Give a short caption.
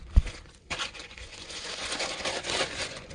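Clear zip-top plastic bag crinkling and rustling as it is pulled open and handled.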